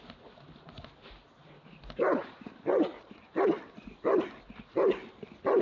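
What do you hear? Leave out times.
German Shepherd Dog giving a steady bark-and-hold at a helper in the blind: the repeated barking signals that the dog has found the helper and is holding him there.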